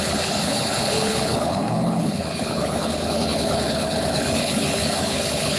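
Engine of a Willys coupe hot rod running loud with a rapid, pulsing exhaust note as the car drives slowly past.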